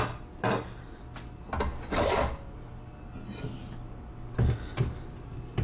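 Sharp clunks and knocks of metal kitchenware: a stand mixer's metal dough hook is set down on a spoon rest and stainless steel mixing bowls are handled. There is a louder rattling clatter about one and a half seconds in and a few more knocks near the end.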